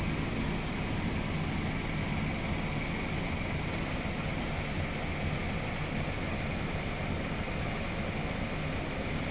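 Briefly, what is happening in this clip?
Diesel engines running steadily: a Valtra N143 tractor idling with a Hitachi Zaxis 210 LC excavator working its boom, a low drone with a faint steady whine and no distinct knocks.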